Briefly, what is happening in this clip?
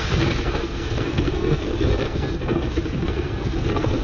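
Wind buffeting the microphone and tyre-and-track noise while riding a Trek Powerfly 4 electric mountain bike downhill.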